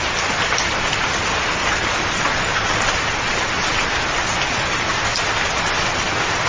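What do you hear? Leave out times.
Steady rain falling, with scattered louder drops tapping now and then.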